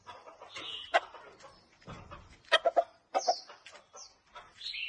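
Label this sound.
junglefowl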